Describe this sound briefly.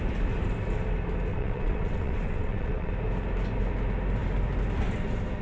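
Interior of a Solaris Urbino 18 IV articulated city bus under way: a steady low drivetrain rumble with road noise and light rattles.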